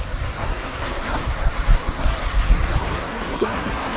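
Sea water washing and lapping against the rocks, with wind rumbling on the microphone and a few faint clicks.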